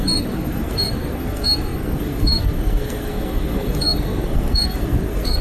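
Canon imageRUNNER 2520 copier's touch-panel key beep: seven short, high beeps, roughly one every three-quarters of a second with a longer pause in the middle. Each beep is one press of the right-arrow key as the settings menu steps forward.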